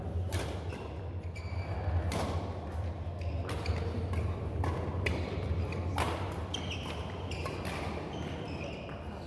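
Badminton rackets striking a shuttlecock during a fast doubles rally, a string of sharp, irregularly spaced hits with players' footsteps on the sports hall floor, ringing slightly in the large hall.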